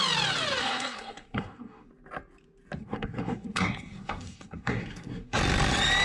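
Handheld power tool running in two bursts of about two seconds, one at the start and one near the end. Its whine falls in pitch as the first burst winds down. Short metallic clinks and knocks come between the bursts.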